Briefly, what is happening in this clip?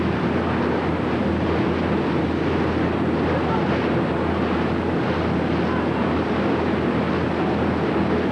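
Wind buffeting the microphone on a moving boat, over the steady low drone of the boat's engine and the rush of water along the hull.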